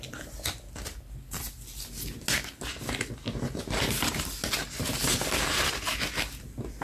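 Paper bills and the plastic pages and envelopes of a ring binder being handled: quiet rustling and crinkling with light taps and clicks, a few louder ones scattered through.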